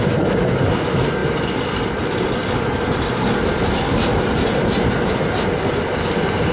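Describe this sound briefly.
New Jersey Transit Comet passenger coaches rolling past, wheels rumbling and clicking over the rail joints.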